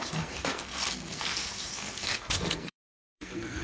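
Low background of faint voices and camera-handling noise with a couple of sharp knocks, broken about three seconds in by half a second of dead silence where the recording is cut.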